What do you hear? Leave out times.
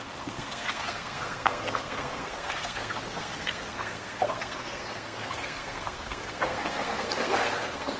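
Canal water lapping and splashing against the hull of a gondola.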